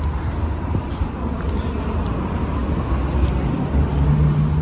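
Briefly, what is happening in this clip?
Steady low rumble of road traffic.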